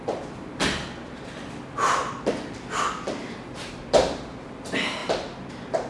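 Sneakers thudding and scuffing on the floor as the feet drive in and out during mountain climbers, in short irregular pairs about once or twice a second.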